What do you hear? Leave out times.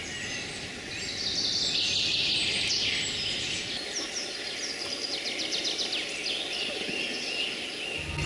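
Small birds singing in woodland: quick, high chirps and trills, some repeated in fast runs.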